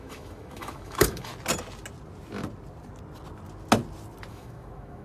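An old truck's cab door being handled: four sharp clunks and knocks over about three seconds, the loudest about a second in.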